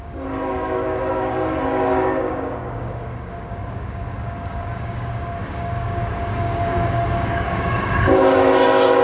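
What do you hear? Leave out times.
Horn of approaching CSX diesel freight locomotives, sounded as a series of blasts: two long ones, two short ones.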